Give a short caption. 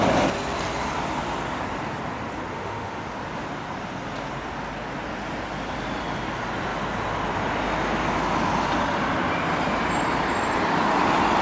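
Single-deck diesel buses passing close by. The first bus's engine note rises and steps down through gear changes as it pulls away.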